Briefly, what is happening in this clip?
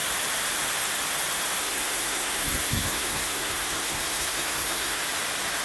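Torrential rain from a cloudburst pouring down in a dense, steady hiss.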